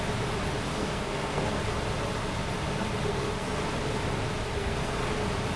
Široká, Vnitřní Město, Český Krumlov, Czechia - Krumlov Mill
Medieval mill on Vltava reiver in Český Krumlov, in 1930's used as hydro power plant. Recording of sound of water flowing through mill race and working turbine reportedly producing electricity for a hotel and bar located in premises of the mill.
Jihozápad, Česká republika, 19 August 2020, 22:19